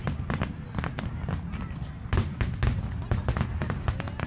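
Aerial fireworks bursting: an irregular string of bangs and crackles from exploding shells, heaviest about halfway through, over a low steady rumble.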